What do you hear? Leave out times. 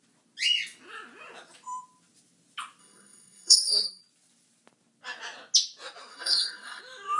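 A parrot calling: a string of short whistles and squawks, several sliding down in pitch.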